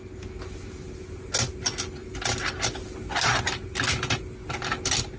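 Plastic Lego pieces clicking and rattling as they are handled and pressed together: a run of small clicks and short rattles starting about a second in, the loudest near the middle.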